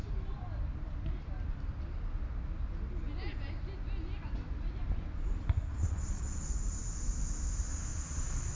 Lyon, Rue Chaziere, at the Villa Gillet
Children playing, insects.
Lyon, France